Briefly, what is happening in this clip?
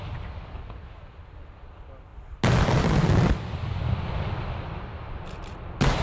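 Daylight fireworks salutes exploding overhead.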